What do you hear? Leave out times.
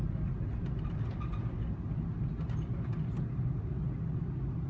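Cabin noise of an Airbus A330-200 taxiing: the engines at idle give a steady low rumble, with a few faint clicks and rattles.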